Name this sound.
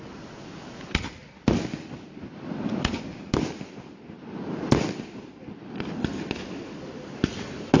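fireworks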